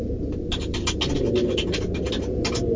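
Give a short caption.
Muffled hospital-room ambience, a steady low dull hum as if heard through a door. Over it comes a run of light, irregular clicks and scratches in spurts with short pauses.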